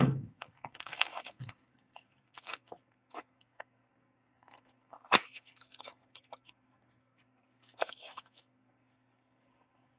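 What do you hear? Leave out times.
Trading card boxes, plastic wrap and cards being handled on a counter.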